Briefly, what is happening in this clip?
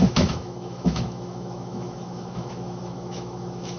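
Spoon scraping butternut squash seeds and pulp into a trash can.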